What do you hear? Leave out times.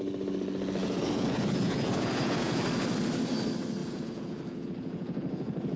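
Bell 206 JetRanger helicopter flying past, its rotor blades chopping rapidly over a steady engine tone.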